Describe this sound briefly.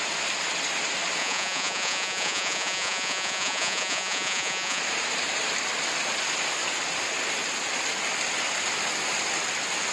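Heavy rain pouring steadily, a dense even hiss of rain falling on trees and rooftops.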